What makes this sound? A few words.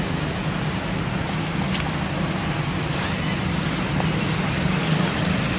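traffic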